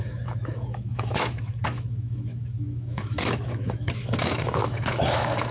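Plastic DVD cases being handled: a series of sharp clicks and clacks as a case is snapped open and cases are picked up and set down, with a brief rustle near the end. A steady low hum runs underneath.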